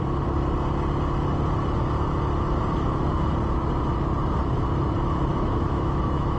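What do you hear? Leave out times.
CFMoto CForce 600 ATV's single-cylinder engine running steadily while riding at an even speed.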